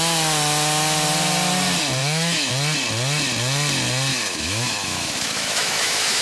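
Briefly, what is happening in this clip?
Two-stroke chainsaw revving up and down repeatedly.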